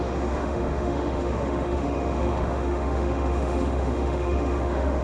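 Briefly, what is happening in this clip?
Steady running hum of stationary JR West 223-series electric trains standing at the platform.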